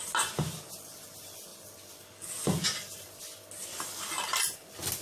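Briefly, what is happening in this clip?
Hand mixing crumbly ghee-and-flour dough in a stainless steel bowl, with a few sharp knocks and clinks against the metal bowl.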